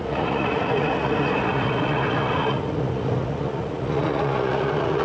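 Makera Carvera desktop CNC's axis motors driving the spindle head during an automatic tool change: a whirring move with a steady high whine for about two and a half seconds, then a second, lower whirring move starting about four seconds in whose tone rises slightly.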